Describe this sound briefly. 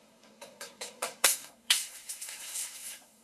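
Stick (arc) welding of small steel pieces on a steel workbench: short spells of crackling arc with metallic clicks and taps in between, over a steady low hum.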